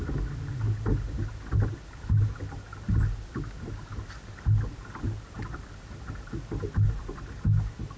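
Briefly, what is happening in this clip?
Water slapping and knocking against a bass boat's hull, a run of irregular low thumps, with the low hum of the bow-mounted electric trolling motor coming and going.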